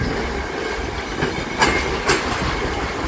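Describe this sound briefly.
New York City Subway R46 cars rolling into the station, wheels clacking over rail joints with a little wheel squeal.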